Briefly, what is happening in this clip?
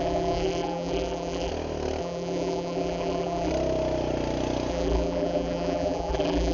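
Baja CT200U mini bike's single-cylinder four-stroke engine running under throttle as the bike rides through mud and water.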